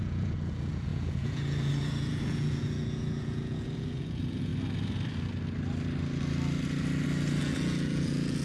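Sport motorcycle engines running hard, the revs rising and falling as the bikes ride through the corners. More than one engine is heard at once.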